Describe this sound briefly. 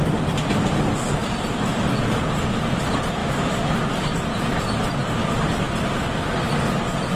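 Steady drone of a bus's engine together with tyre and road noise, heard from inside the cab while cruising at highway speed.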